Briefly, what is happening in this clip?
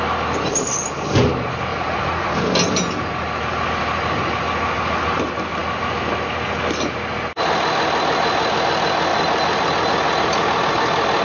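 1997 12-valve Cummins 5.9-litre inline-six turbo diesel idling steadily.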